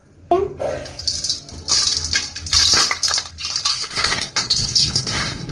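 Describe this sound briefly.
Dry dirt clods crushed and crumbled by hand in a perforated metal bowl: a gritty crackling with powder sifting and pattering onto the metal, coming in bursts with short pauses.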